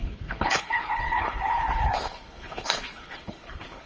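A rooster crowing once, starting about a second in: one long held call that dips at the end. Footsteps and rustling on a dirt path run underneath.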